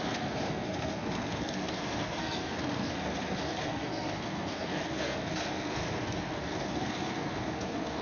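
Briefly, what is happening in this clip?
Fischbein Dumpy MP100 bag-stitching machine and its carousel chain conveyor running steadily, with scattered clicks through the steady machine noise.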